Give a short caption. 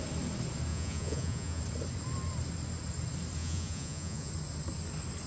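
Insects droning on one steady high-pitched tone, with a low background rumble and a few faint clicks.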